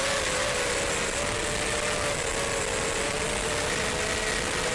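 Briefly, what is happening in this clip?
Racing drone's brushless motors and propellers whining in flight, several close tones wavering up and down together as the throttle changes, over a steady rush of prop wash and wind. The sound is picked up by a camera mounted on the drone.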